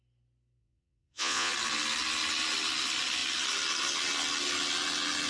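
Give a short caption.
Two cordless impact drivers, a Milwaukee M18 Fuel Gen 3 and a DeWalt DCF840 on a 6 Ah FlexVolt battery, hammering long screws into stacked lumber at the same time.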